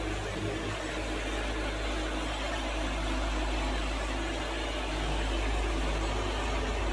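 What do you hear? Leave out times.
Vibratory bowl feeder running with a steady low hum, while a dense, even rattle comes from the small clear plastic breathing-filter parts shaking along its stainless steel spiral track.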